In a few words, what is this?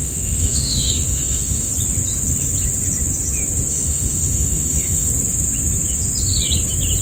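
bird chick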